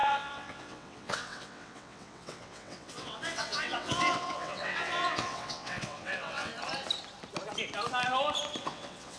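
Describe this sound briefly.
Amateur football players shouting and calling to each other across an outdoor court, with scattered thuds of the ball being kicked and feet on the surface. The calls come in bursts.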